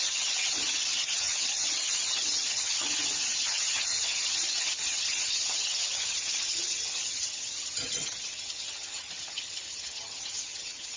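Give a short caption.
Garlic cloves, green and dried red chilli and panch phoron sizzling in hot oil in a steel kadai, stirred now and then with a spatula.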